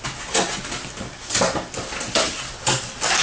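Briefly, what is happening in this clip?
2019-20 Upper Deck MVP hockey card boxes and foil packs handled and opened by hand: irregular crinkling and rustling of packaging with light taps of cardboard.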